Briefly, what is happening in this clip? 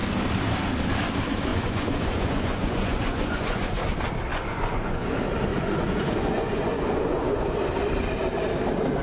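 Freight train of hopper wagons rumbling and clattering past at close range, wheels clicking over the rail joints.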